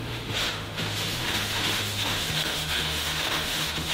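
Hand rubbing wax into an oak board in repeated faint strokes, a soft scrubbing over the wood.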